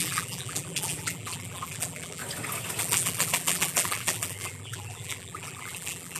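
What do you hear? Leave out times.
Ducks bathing in a basin of water: irregular splashing and flicks of water as they dip and shake their heads.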